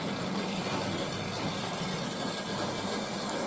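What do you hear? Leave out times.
Hornby Dublo three-rail model train running: the small electric motor whirring and the wheels clattering over the loose-laid tinplate track.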